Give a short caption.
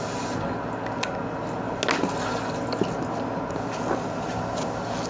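Slime being handled in its container: a few small clicks and squishes.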